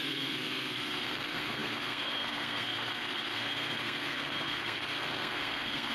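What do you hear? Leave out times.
Hexacopter's electric motors and propellers running in flight, heard from on board.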